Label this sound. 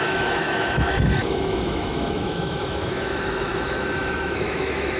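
blower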